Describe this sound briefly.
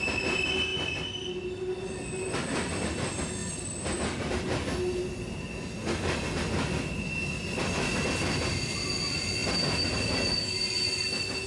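Cars of a CSX manifest freight train, covered hoppers and tank cars, rolling past close by: a steady rumble of steel wheels on rail, with clacks repeating over the rail joints. Through it the wheels squeal in long, steady high tones that fade and return.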